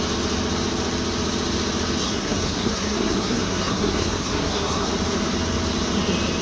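Mahindra 575 tractor's diesel engine idling steadily.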